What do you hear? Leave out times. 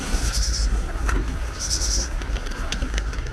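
Outdoor background: a steady low rumble.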